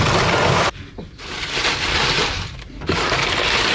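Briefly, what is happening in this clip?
Dry leaves crackling and rustling as they are crushed and packed by hand into a wooden chicken nest box. The sound comes in irregular bursts with short pauses.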